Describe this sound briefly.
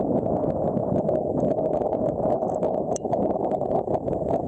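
Strong wind buffeting the microphone over choppy sea, with water slapping and splashing close by in many small crackles.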